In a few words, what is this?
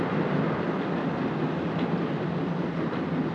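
train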